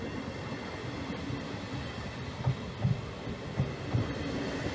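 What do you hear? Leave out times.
Passenger coaches of a regional train rolling past a station platform: a steady rumble with clusters of wheel clacks over the rail joints.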